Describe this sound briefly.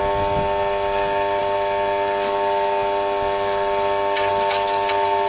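Forest Master FM4DDE electric wood chipper's 2800 W motor running with nothing being fed: a steady hum and whine.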